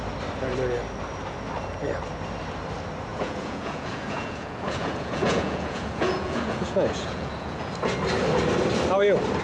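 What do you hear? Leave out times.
Freight cars rolling slowly through a yard, their wheels clicking and knocking irregularly over rail joints.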